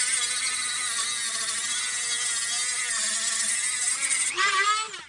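Dremel rotary tool with an 80-grit flap disc sanding the inside of a rusty steel exhaust pipe: a steady high-pitched whine with a grinding hiss. Near the end the pitch rises briefly, then the tool cuts off about five seconds in.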